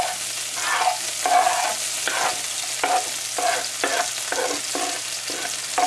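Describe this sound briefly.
Chopped scallions, onion and hot pepper hitting hot oil in a frying pan and sizzling.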